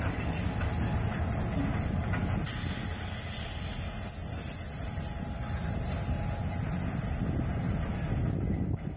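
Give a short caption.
Canadian National diesel locomotive running as it pulls a string of freight hopper cars slowly along the track: a steady low rumble with rolling wheel noise from the cars.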